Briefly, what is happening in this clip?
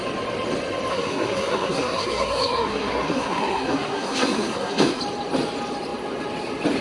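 Diesel locomotive passing at low speed.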